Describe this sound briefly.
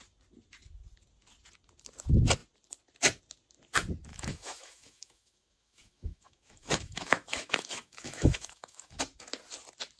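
Glossy slime being squished, stretched and folded by hand, giving sticky clicks and crackly pops in uneven bursts with short pauses between them.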